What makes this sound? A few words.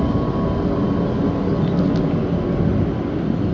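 train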